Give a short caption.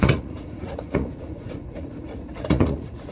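Metal tongs stirring and turning pieces of dried filefish in a frying pan, with a few short clacks and scrapes against the pan.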